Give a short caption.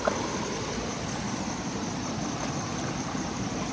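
Steady rush of river water.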